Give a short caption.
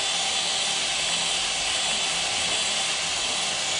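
Electric hand mixer running steadily at high speed, its twin beaters whipping a frothy mixture of instant coffee, iced water and powdered sugar.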